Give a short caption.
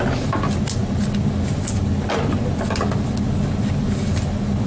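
Trading cards being handled and slid into card sleeves: scattered soft rustles and clicks over a steady low hum.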